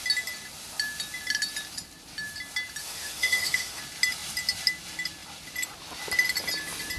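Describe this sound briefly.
Bell on a German shorthaired pointer's collar, jingling on and off as the dog works through the cover, over rustling of dry brush.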